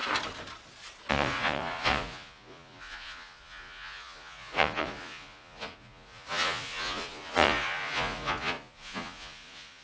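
Metal baking trays dragged out across the oven floor with pliers: stretches of scraping broken by several sharp clanks of metal.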